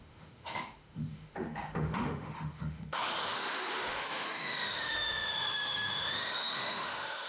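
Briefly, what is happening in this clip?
A few light knocks as the drill bit is fitted into a Milescraft pocket-hole jig.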